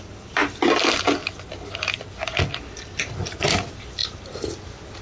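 Eating sounds up close: a person chewing food, with several irregular short clicks and smacks, some of them likely utensils touching the bowl.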